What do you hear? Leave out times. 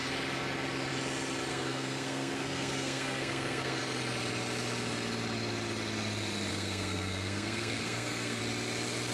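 Farm tractor diesel engines working under full load while pulling a weight-transfer sled.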